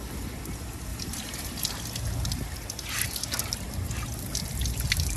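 Kayak paddle strokes: water splashing and trickling off the paddle blades in short, irregular spatters over a steady low rumble.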